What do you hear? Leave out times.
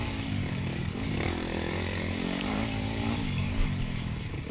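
Enduro dirt bike's engine heard from on the bike, revving up and down in pitch as the rider accelerates and shifts along a dirt track.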